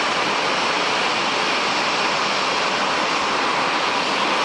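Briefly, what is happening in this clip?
Jet airliner engines running steadily: an even rushing noise with a faint high whine, holding the same level throughout.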